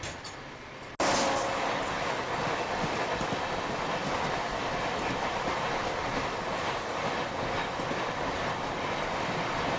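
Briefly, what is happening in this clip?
Running noise of a moving passenger express train heard from inside the coach and at its open door: a steady rumble with wheels clicking over the rail joints.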